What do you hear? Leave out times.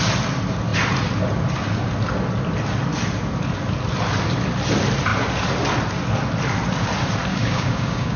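Polar bears swimming in a pool: water splashing and sloshing in several surges over a steady low rumble.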